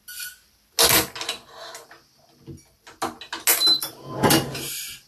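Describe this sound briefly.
Stringing a Yonex Astrox 100ZZ badminton racket with BG80 string: sharp clicks and knocks of the stringing machine's clamps and tensioner, with scraping as the string is handled.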